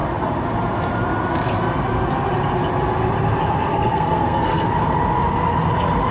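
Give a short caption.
Incheon Subway Line 2 train running through a tunnel, heard from inside the car.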